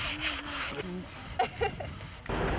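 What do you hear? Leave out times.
Sandpaper rubbing on wooden posts.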